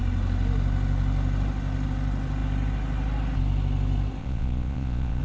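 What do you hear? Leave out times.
Diesel engine of an ACE 12XW mobile crane running steadily.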